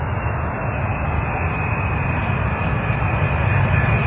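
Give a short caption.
Jet engines of a landing Boeing 747, four turbofans.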